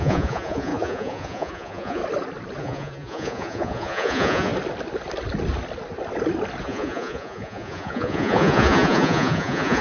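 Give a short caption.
River water splashing and swishing around a person wading through the current, in repeated surges from the strides.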